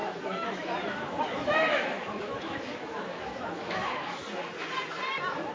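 Several voices talking over one another in indistinct chatter, with a few louder calls standing out.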